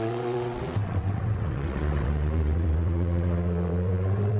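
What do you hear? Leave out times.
A succession of high-performance cars accelerating hard, the engine pitch climbing and dropping back at each gearshift.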